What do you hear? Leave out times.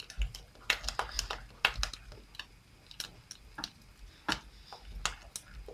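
Wooden spoon stirring thick churro dough in a stainless steel pot, with faint, irregular squelches and clicks of the spoon working the paste and knocking the pot. This is the flour being beaten into the hot butter-and-water base so it cooks without lumps.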